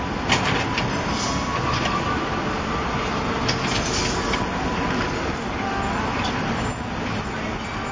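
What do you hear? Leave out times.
Diesel engines of a Komatsu PC120 hydraulic excavator and a concrete mixer truck running steadily at a worksite, with a few short knocks.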